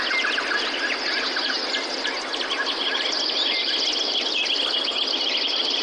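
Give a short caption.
Many birds chirping and trilling over a steady background hiss, a busy natural soundscape.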